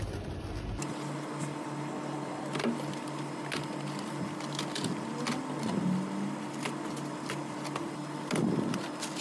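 Cardboard packets of frozen cutlets knocking sharply a few times as they are picked up and set down in a supermarket chest freezer, over a steady hum.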